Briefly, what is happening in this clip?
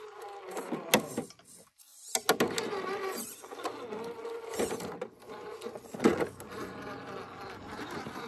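Small electric motor and gearbox of an RC rock crawler whining steadily as it crawls over granite, with the tyres and chassis scraping and knocking on the rock now and then.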